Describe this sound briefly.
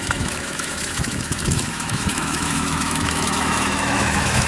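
Water trickling and running through a cut in a mud bank into shallow water.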